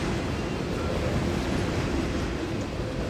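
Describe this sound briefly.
Empty coal train's cars rolling past, wheels clattering and pounding on the rails as if every wheel had a flat spot.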